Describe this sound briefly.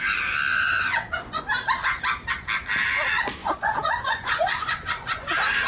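Chickens squawking and clucking in quick, repeated calls, agitated at a dog they are confronting.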